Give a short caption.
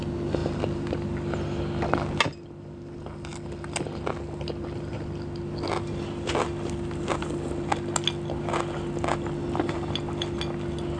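Close-miked chewing of rice and chicken, with many small mouth clicks and smacks, over a steady low hum.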